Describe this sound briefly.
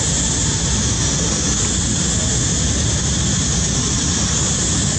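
Cicada chorus.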